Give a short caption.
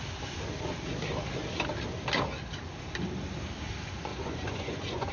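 Squid and shrimp stir-frying in a wok over a gas burner: a steady sizzle.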